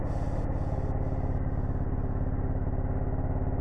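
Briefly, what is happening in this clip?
A 140 cc single-cylinder pit bike engine idling steadily with an even, rapid firing beat.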